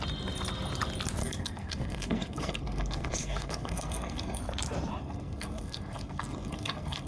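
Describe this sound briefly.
Eating by hand: metal bracelets, rings and chains clinking and jangling in short, irregular clicks as the hands tear cooked chicken apart on a plate, with faint chewing.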